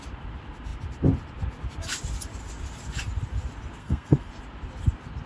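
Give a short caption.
A paintbrush brushing and tapping lightly on watercolour paper: soft rubbing with a few light taps, over a steady low rumble.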